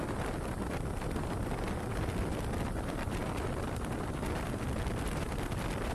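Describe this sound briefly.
Steady wind rush buffeting the microphone of a motorcycle riding at highway speed, with the bike's engine and road noise running underneath.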